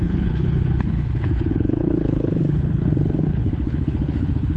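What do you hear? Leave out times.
Dirt bike engine heard up close from the bike being ridden, its revs rising and falling as it works along a rough dirt trail.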